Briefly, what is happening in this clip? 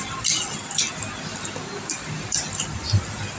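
A person chewing fresh herbs with the mouth open.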